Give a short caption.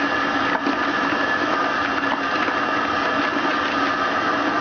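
12-gallon shop vacuum running steadily with a high whine, its hose nozzle sucking pulverized IC-chip dust from among steel grinding balls in a vibratory tumbler bowl. There are occasional clicks of grit drawn up the hose.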